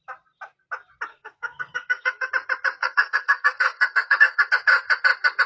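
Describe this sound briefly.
Chukar partridge calling.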